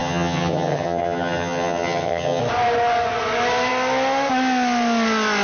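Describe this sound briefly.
Race car engines climbing a mountain hill-climb course at full throttle, the pitch rising through each gear and dropping on the shifts and braking into the hairpins.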